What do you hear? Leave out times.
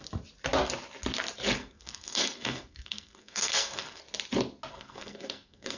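Crunchy slime squeezed, kneaded and stretched by hand, crackling and popping in repeated bursts of dense crackles with short pauses between.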